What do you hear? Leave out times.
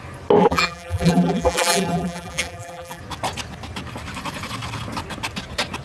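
Steel spoon clinking and scraping in a stainless-steel strainer set on a glass jar, pressing beetroot and carrot pulp through to strain the juice.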